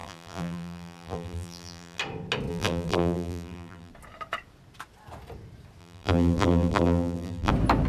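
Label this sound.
hammer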